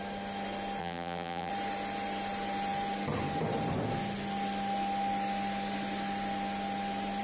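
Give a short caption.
Paint spray machine running steadily, a motor drone with the hiss of spray, while clear polyurethane varnish is sprayed onto a wooden floor.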